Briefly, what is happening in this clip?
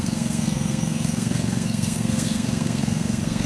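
Outdoor ambience: a steady low hum, with faint bird chirps and insects above it now and then.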